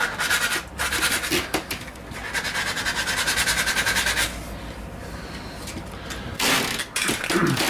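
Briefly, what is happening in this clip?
Sandpaper worked by hand along a wooden snooker cue.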